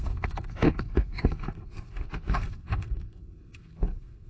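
Several sharp knocks and taps on a bass boat's deck over a low rumble, the loudest about half a second in.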